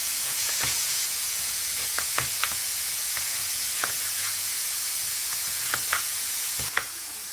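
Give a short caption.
Food frying in a cooking pot: a steady sizzling hiss.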